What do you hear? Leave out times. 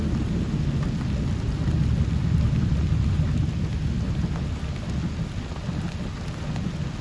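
Heavy rain falling.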